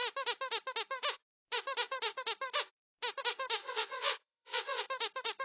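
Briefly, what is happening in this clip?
Dog squeaky toy squeezed over and over in even bursts.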